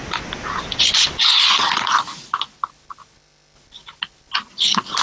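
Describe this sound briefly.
Close handling noise of a pen and notebook being picked up to write.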